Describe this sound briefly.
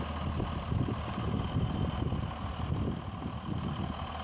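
2001 John Deere 7210 tractor's 6.8 L six-cylinder diesel running steadily as the tractor drives across gravel and turns.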